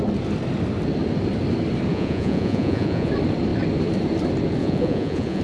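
Steady engine and airflow noise of a jet airliner in flight, heard from inside the passenger cabin.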